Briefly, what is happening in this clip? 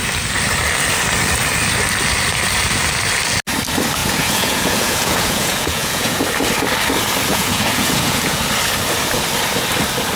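Food sizzling and frying in hot oil in a cooking pot, a steady hiss with occasional light crackles.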